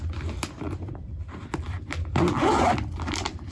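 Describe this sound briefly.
A clear plastic suit packet being opened by hand: scattered short rasps and crinkles of plastic.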